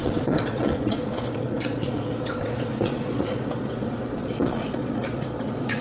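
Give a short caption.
Forks clinking and scraping against ceramic plates and bowls as children eat, in scattered small clicks over a faint steady hum.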